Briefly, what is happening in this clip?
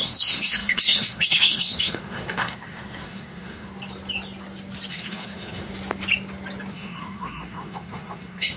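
Rabbits rustling and tearing at a pile of fresh leafy branches and banana leaves as they feed.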